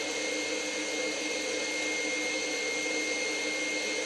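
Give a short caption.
Stand mixer motor running steadily at speed, a constant whine with a high steady tone, its whisk beating egg yolks into hollandaise sauce as browned butter is added.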